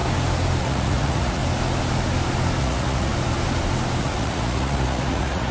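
A large waterfall's steady roar: a dense, even rush of falling water with a deep rumble underneath.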